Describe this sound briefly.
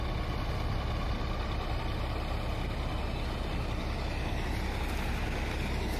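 Diesel engines running steadily: a John Deere front-loader tractor working beside a semi truck as it stacks round hay bales onto the truck's flatbed trailer.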